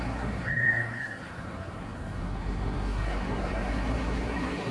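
Steady traffic rumble and road noise on a highway. About a second in comes a single whistle-like tone that slowly falls in pitch.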